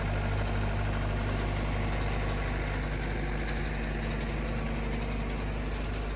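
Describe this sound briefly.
Heavy equipment engine running steadily at a constant speed, driving a hydraulic conveyor that carries soil up into a dump trailer.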